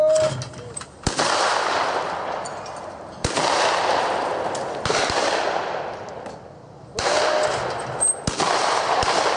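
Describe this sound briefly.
Shotguns firing at sporting clays.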